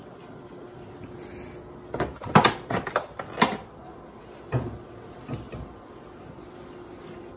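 Cookware being handled on a kitchen counter and hob, with a quick cluster of sharp knocks and clatter about two seconds in and a few single knocks after. A steady low hum runs underneath.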